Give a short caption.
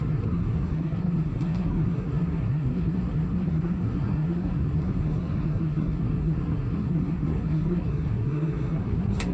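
Airbus A319 cabin noise on the ground.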